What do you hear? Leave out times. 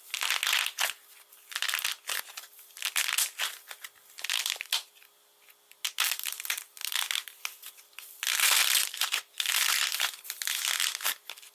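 Hardened coating on soft clay cracking and crinkling as hands squeeze and knead it: bursts of crisp crunching, one squeeze after another.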